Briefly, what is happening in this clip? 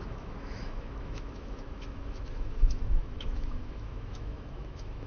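Close-up eating sounds: chewing and gnawing at pork bones, with small clicks of chopsticks and utensils.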